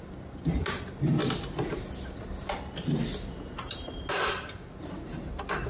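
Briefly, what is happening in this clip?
Hard plastic parts of a Kärcher WD6 Premium wet-and-dry vacuum cleaner's housing clicking and knocking as they are pressed back into place by hand: a few irregular sharp clicks.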